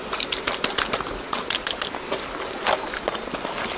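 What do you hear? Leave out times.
Hands working a fish on banana leaves: the leaves crackle and rustle.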